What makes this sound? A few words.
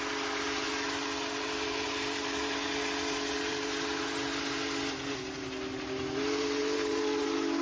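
steam whistle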